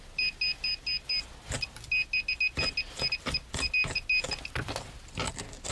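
Handheld metal-detector pinpointer beeping in rapid bursts of short high tones, the signal that it is over buried metal in sandy soil. The beeping stops about four and a half seconds in, while short scraping clicks go on.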